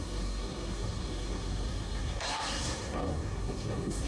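A metal spoon scraping and knocking against a cooking pan, once clearly a little over halfway through and twice more faintly, over a low steady kitchen background.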